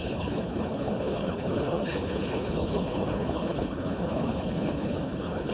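Freight cars, covered hoppers and an autorack, rolling past at close range: a steady rumble of steel wheels on rail.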